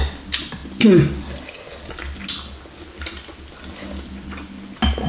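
Metal fork and spoon clinking and scraping against a glass bowl of noodle soup, in a few scattered knocks with a small cluster near the end, along with eating noises and one short falling hum about half a second in.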